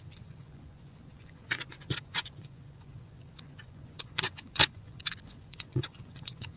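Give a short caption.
Small plastic LEGO pieces clicking and rattling as they are handled and fitted together, in irregular clusters of short, sharp clicks.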